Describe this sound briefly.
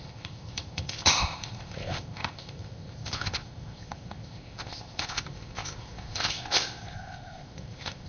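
Spring-powered gel blaster replica of a Glock 18C with a metal slide, clacking and clicking as the slide and mechanism are worked by hand. The clicks are sharp and separate and come at uneven intervals.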